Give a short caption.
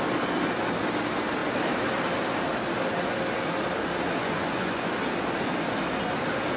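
Steady factory machinery noise with indistinct voices in the background.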